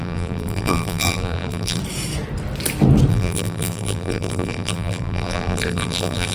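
Close-up chewing and wet mouth sounds of a person eating, with a few sharp clicks along the way over a faint steady low hum.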